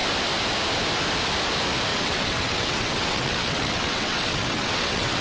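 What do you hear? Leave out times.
Onboard sound of a Funjet electric model jet in flight: loud rushing hiss from the airflow over the model, with the electric motor and propeller whine on top.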